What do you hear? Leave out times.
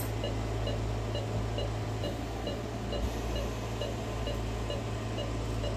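Anaesthesia patient monitor beeping in a steady, regular rhythm of short high beeps, tracking the anaesthetised dog's pulse, over a continuous low hum of operating-room equipment.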